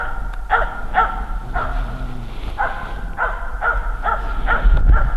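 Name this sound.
dog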